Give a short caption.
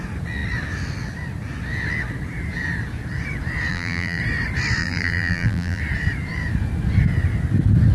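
A flock of birds calling continuously in short, rapidly repeated calls, over a low rumble of wind on the microphone.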